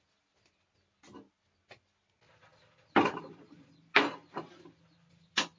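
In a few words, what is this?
metal bowl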